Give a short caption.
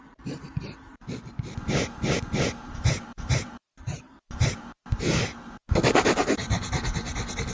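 Stylus scratching on a drawing tablet.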